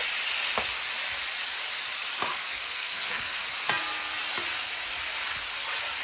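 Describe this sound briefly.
Chunks of meat sizzling as they fry in hot oil in a large metal pot, with scattered clinks and scrapes of a metal spoon stirring them against the pot.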